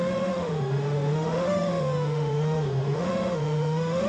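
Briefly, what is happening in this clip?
Racing quadcopter's four Xing 2306 2450kv brushless motors and propellers whining, the pitch rising and falling as the throttle is worked.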